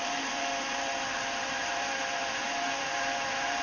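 Countertop blender motor running at a steady pitch, puréeing a smoothie of spinach, juice, frozen pineapple and banana that has already turned smooth.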